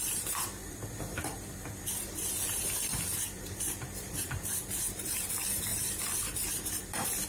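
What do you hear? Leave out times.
Metal spoon stirring quickly in a stainless steel saucepan of soup, scraping and clicking against the pot's sides and bottom.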